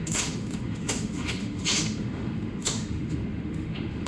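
Eating snow crab legs close to the microphone: wet mouth smacks and short sharp clicks of the shell as the meat is bitten and pulled out, about six in all, spread unevenly.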